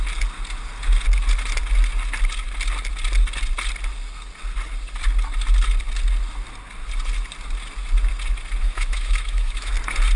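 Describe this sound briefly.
Mountain bike ridden fast down a dirt trail: tyres rolling over dirt and the bike rattling over bumps, with short knocks. A gusty low wind rumble buffets the helmet camera's microphone throughout.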